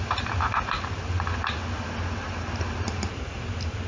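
About six sharp clicks at a computer, bunched in the first two seconds, then a few fainter, higher ticks near the end, over a faint low hum.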